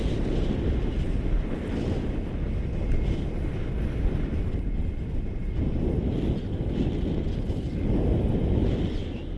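Wind from a paraglider flight rushing over the camera microphone: a loud, gusting low rumble that swells and dips irregularly and eases a little near the end.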